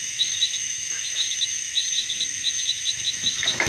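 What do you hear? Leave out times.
Steady chorus of high-pitched insect trills, one of them pulsing quickly.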